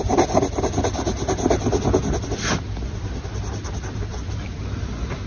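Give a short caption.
Yellow ochre Prismacolor coloured pencil scratching faintly across cartridge paper in loose, quick shading strokes, with a few sharper ticks along the way.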